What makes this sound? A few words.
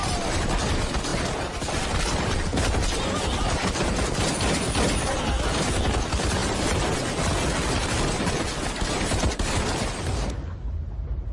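gunfire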